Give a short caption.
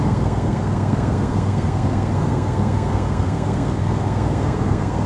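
Holden VZ Commodore SS V8 heard from inside the cabin. It starts near idle.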